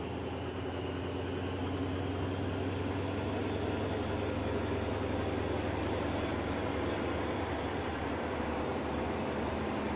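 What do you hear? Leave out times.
Diesel locomotive running as it pulls a passenger train along the platform, its engine drone growing steadily louder as it approaches and is loudest as it passes close by.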